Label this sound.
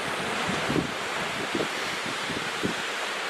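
waves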